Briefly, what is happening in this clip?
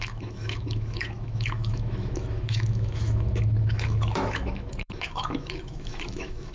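Close-miked wet eating of mutton curry and rice by hand: steady chewing, lip smacks and the squelch of gravy-soaked rice, made up of many short wet clicks.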